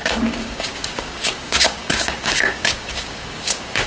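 A tarot deck being shuffled by hand: a run of irregular, sharp slaps and flutters of cards, loudest about two and a half seconds in.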